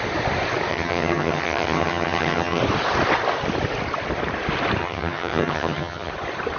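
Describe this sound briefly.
Small waves breaking and washing over shallow water on a sandy beach, a steady surf hiss, with some wind on the microphone.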